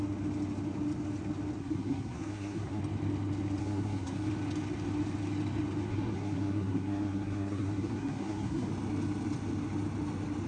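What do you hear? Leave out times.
Kubota DC60 rice combine harvester running at a steady pitch while it cuts ripe rice: a constant engine drone.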